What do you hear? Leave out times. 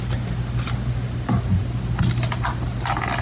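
Scattered clicks and knocks of hard plastic parts being handled and set on a workbench as a DJI Phantom 4 gimbal is fitted back onto the drone body.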